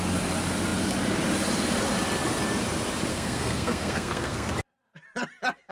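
A car on the move: an engine note dips and rises at the start under a steady rush of road and wind noise, which cuts off suddenly near the end.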